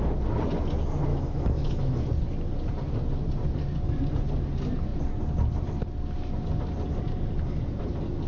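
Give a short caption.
SMRT C151 train heard from inside the carriage as it pulls out of a station and gathers speed: a steady rumble of wheels on the track.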